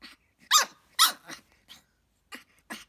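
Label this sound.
puppy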